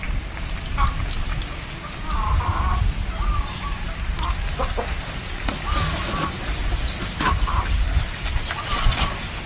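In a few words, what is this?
animal calls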